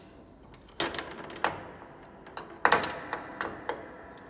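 A tuning hammer clicks and knocks on the tuning pins of an antique Erard piano as the pins are turned to loosen the bass strings. About eight sharp clicks come at uneven intervals, each with a short ring, the loudest about three seconds in.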